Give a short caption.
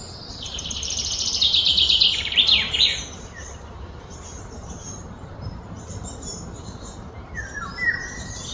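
Wild birds calling.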